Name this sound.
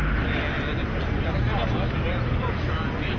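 engine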